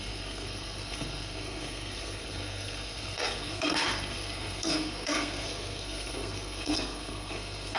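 Prawns in onion-tomato masala sizzling gently in a non-stick pot as the spice powders fry. From about three and a half seconds in, a stainless steel spoon scrapes and stirs through them in six or so separate strokes.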